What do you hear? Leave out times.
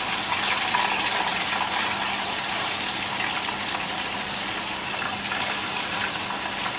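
Fish fillet pieces frying in hot oil in a saucepan.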